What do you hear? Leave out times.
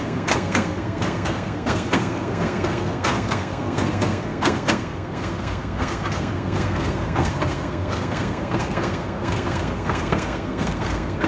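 Passenger train running at speed, heard from inside a coach: a steady rumble with a low hum.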